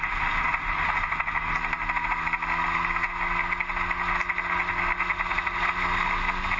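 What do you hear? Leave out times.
1960 Cooper T-52 Formula Junior's engine running hard at racing revs, heard from the cockpit over a steady rushing noise.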